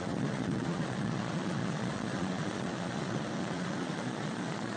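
Motorboat engine running steadily while the boat cruises, a low even drone with the rush of water and wind over it.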